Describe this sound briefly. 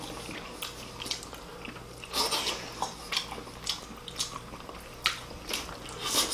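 Chopsticks clicking and tapping against ceramic bowls and plates, with chewing and lip-smacking as two people eat.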